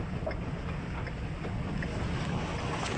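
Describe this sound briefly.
Truck driving slowly over a rutted mud track: a steady low rumble of engine and tyres, with wind noise on the microphone.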